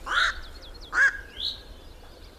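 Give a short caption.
A busy mix of bird calls: many short, sharp chirps and higher whistled notes.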